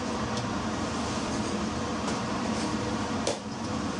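Steady drone of a cargo ship's galley ventilation and machinery at sea. A single sharp tap comes about three and a half seconds in.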